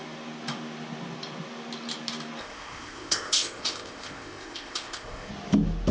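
Scattered metal clinks and taps from hand tools working the bolts of an aluminium boat compression post, with a few heavier knocks about five and a half seconds in.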